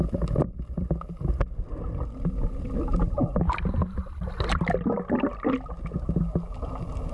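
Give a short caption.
Muffled underwater rumble and gurgling, heard through an action camera's waterproof housing.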